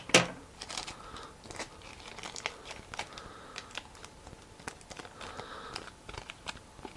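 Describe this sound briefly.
Paper and wide clear adhesive tape crinkling and crackling irregularly as a strip of tape is pressed and smoothed onto a folded paper boat, with a few sharper clicks.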